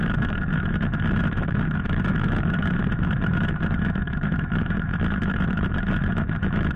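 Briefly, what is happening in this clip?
Mountain bike riding over a snowy trail, heard on its mounted camera's microphone.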